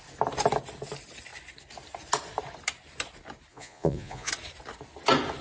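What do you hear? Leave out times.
Ratchet clicking in repeated rapid runs of metallic clicks as it swings back and forth, turning an oil filter removal tool to loosen the oil filter on a Toyota Tundra.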